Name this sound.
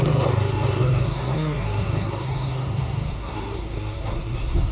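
motor vehicle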